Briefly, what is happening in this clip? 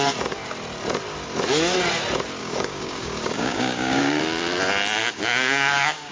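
Motocross bike engine revving in repeated blips.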